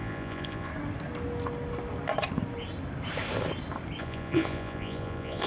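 Stainless-steel plates and utensils clinking during a meal: one sharp metallic clink about one and a half seconds in, a brief scrape a second later, and a couple of lighter taps near the end.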